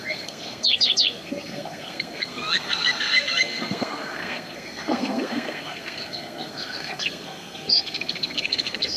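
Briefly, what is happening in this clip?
Wild birds chirping and whistling.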